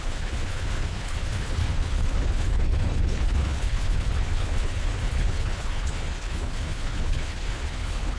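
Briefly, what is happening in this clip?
Rain falling steadily on a roof, individual drops ticking through a dense hiss, over a continuous low rumble of thunder that swells several times.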